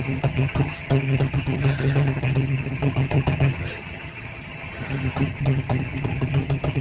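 Pen writing on paper on a desk: faint, quick scratches and taps of the tip, with a short pause a little past halfway before the writing goes on.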